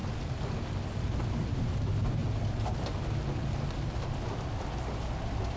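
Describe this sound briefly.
Steady rain falling, an even hiss throughout.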